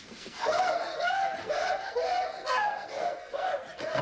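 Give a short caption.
High-pitched cackling laughter.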